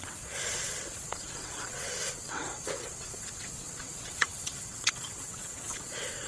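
Close-up sounds of eating grilled fish by hand: soft mouth and handling noises and a few sharp clicks as the flesh is picked from the bones and eaten, over a steady high-pitched insect drone.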